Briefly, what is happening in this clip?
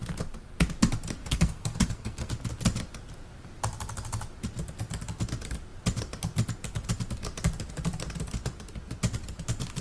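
Computer keyboard typing: a steady, irregular patter of key clicks that starts abruptly and continues throughout.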